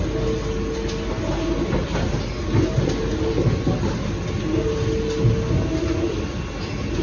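Kawasaki–CRRC Sifang C151B metro train running between stations, heard inside the passenger car. A steady low rumble of wheels on rail, with scattered clicks and knocks and a faint hum that comes and goes twice.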